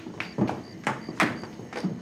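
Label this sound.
footsteps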